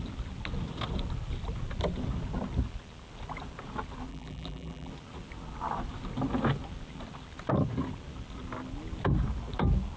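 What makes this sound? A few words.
knocking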